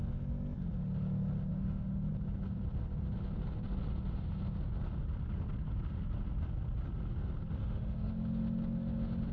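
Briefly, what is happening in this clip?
Honda VFR800F's V4 engine heard from the bike.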